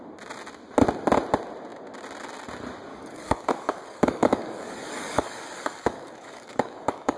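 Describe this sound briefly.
Ground-launched fireworks going off in a rapid, irregular barrage of cracks and pops.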